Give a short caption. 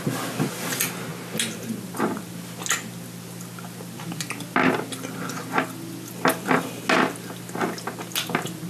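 Chewing of a gummy jelly slug candy with the mouth: wet smacks and clicks.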